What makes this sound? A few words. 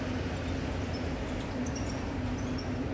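freight train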